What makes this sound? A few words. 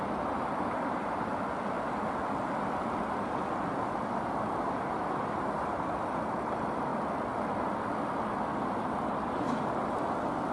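jet airliner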